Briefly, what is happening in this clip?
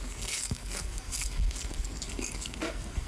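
A cat gnawing and crunching on a small fish held in its paws, with irregular crunchy bites.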